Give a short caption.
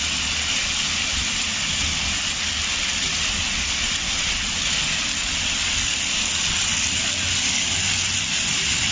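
Fountain with many vertical water jets gushing and splashing back into the basin: a steady hiss of falling water.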